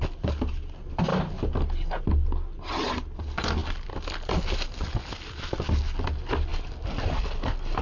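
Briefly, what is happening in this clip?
A clear plastic trading-card bag crinkling and tearing as it is ripped open by hand.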